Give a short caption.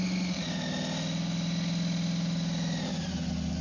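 Supercharged V8 of a Pro Street Chevrolet Malibu idling loud and steady through its side-exit exhaust just after being started.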